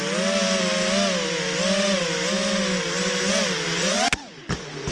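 FPV racing quadcopter's four 2204 2300kv brushless motors and 5-inch props whining in flight, heard from on board, the pitch wavering up and down with the throttle. About four seconds in the whine rises sharply and then cuts off as the throttle is chopped, followed by short throttle blips.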